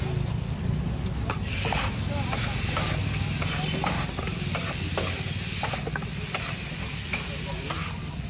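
Chicken tawa fry sizzling on a flat metal tawa griddle while a flat metal spatula scrapes and taps against it again and again, tossing the pieces. A low steady rumble runs underneath.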